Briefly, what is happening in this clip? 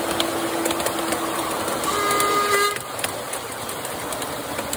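Miniature railway train running along the track: a steady rumble and rattle of the wheels on the rails, with a whine that rises slightly in pitch.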